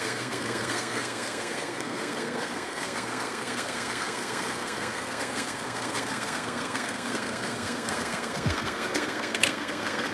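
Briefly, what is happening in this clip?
Lionel O gauge model freight train rolling along three-rail track.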